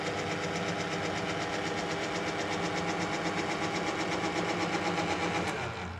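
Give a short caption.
Thompson boring bar running in return gear, its motor and gearing giving a steady pitched drone with a fast even pulse as the boring bar powers back up out of the cylinder bore.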